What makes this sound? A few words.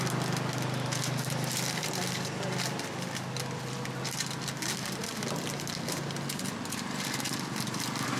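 paper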